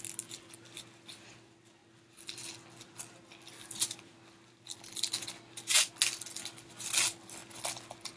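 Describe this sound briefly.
Plastic blind-bag wrapper crinkling as it is handled and pulled open by hand, with sharp, irregular clicks of small plastic toy pieces. A faint steady hum runs underneath.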